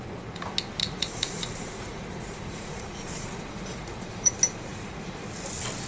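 Light clicks and clinks of small hand instruments against a tray and ceramic palette. A quick run of ticks comes about a second in, then two ringing clinks a little after four seconds. A steady low hum runs underneath.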